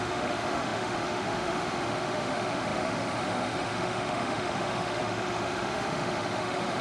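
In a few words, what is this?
tractor engine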